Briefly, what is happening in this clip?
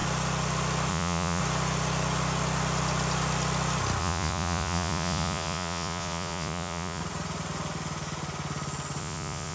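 An engine running steadily.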